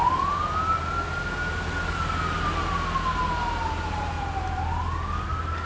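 Fire engine siren wailing in a slow rise and fall. It sweeps quickly up, then slides slowly down over about three seconds, twice, over a steady low rumble.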